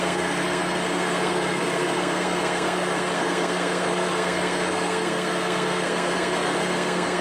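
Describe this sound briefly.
1995 Hoover Commercial C1125 upright vacuum cleaner running steadily in place, its motor holding one even pitch and level throughout.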